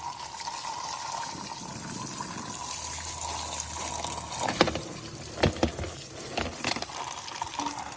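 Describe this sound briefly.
Water running steadily from a wall tap and splashing over metal hand-pump parts being rinsed into a plastic basket.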